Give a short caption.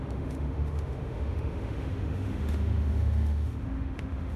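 Motorway traffic.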